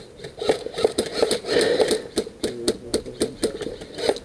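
Airsoft gunfire exchanged: irregular sharp clicks and snaps, some bunched into short rattling strings.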